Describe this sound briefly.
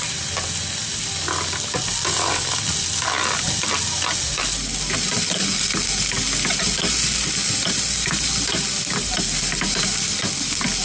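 Garlic, ginger and onion sizzling in hot oil in a nonstick wok, stirred with a spatula that clicks and scrapes against the pan.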